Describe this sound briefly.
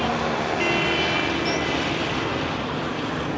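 A moving vehicle's engine runs steadily under road noise.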